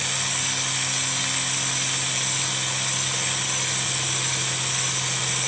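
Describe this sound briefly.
Handheld mini torch burning with a steady hiss under a cloisonné enamel piece on a mesh firing screen, heating the enamel until it starts to fuse.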